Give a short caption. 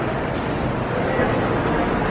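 Indistinct chatter of people nearby over a steady, noisy background din.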